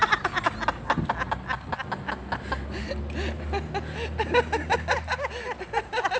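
A group of people laughing and chuckling in quick short bursts, loudest at the very start. A low steady hum runs underneath for a few seconds in the middle.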